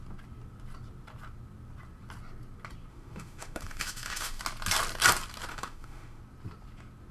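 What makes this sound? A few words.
card pack wrapper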